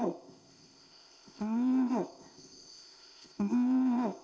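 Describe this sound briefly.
Orangutan calling.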